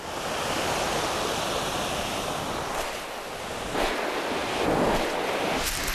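Heavy Pacific surf pounding and washing up the beach, rising and falling in swells as the waves come in, with wind buffeting the microphone.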